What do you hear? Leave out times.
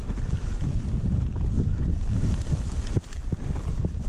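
Wind buffeting the action camera's microphone during a mountain bike descent on a grassy trail, a steady low rumble, with a few sharp clicks and rattles from the bike over bumps.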